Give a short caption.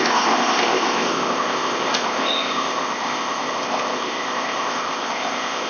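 Outdoor ambience with a distant motor vehicle passing.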